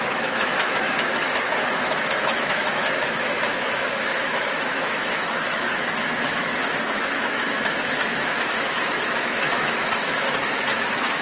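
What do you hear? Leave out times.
OO gauge model freight train, a Hornby Class 56 locomotive hauling a rake of wagons, running along the layout track. It makes a steady rolling hiss of wheels on rail.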